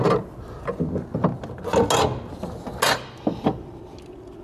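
A few short metal clinks and knocks as a car's strut-tower cross brace is lowered and set onto the strut towers, the loudest about two and three seconds in.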